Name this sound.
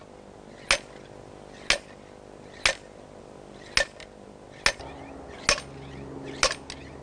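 sliding hammer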